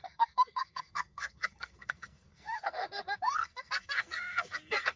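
Human laughter: a quick run of short giggles, then longer laughs that rise and fall in pitch.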